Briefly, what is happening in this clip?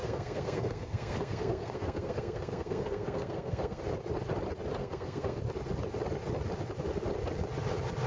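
Motorcycle riding along at a steady pace: steady engine drone mixed with wind buffeting the microphone.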